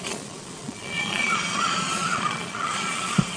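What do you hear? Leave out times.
Film soundtrack played faintly over a room's speakers.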